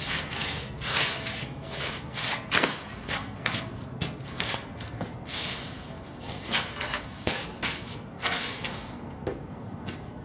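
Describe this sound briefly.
Sheepskin Ugg boots stomping on loose magazine pages over concrete.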